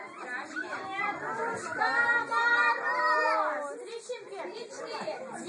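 A group of young children talking and calling out over one another, their high voices overlapping, with a drawn-out call from about one and a half to three seconds in.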